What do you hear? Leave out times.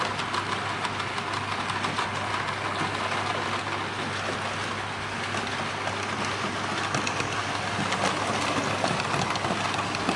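Märklin H0 model freight train running on metal M-track: a dense, steady clicking rattle of small wheels on the rails, with a steady low hum underneath.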